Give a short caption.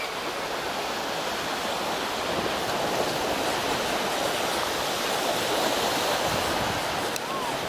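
Steady rushing noise that slowly swells and eases, with no distinct events.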